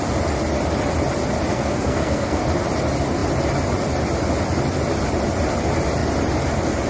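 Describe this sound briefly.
Brush-roller root-vegetable washing machine running steadily with carrots on it: a constant motor drone under the rolling brushes and the carrots tumbling over them.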